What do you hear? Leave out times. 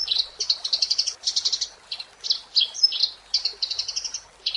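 Eurasian tree sparrows chirping without pause.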